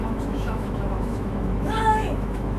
zurich, inside train, weird speech
woman holding a strange speech to nobody in particular. inside train restaurant, train zurich - zurich airport. recorded june 15, 2008. - project: "hasenbrot - a private sound diary"